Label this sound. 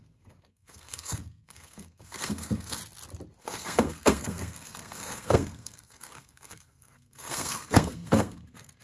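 miter saw, wood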